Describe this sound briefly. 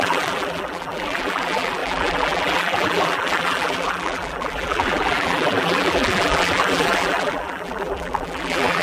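Small waves of the Chesapeake Bay breaking and washing up on a sandy beach.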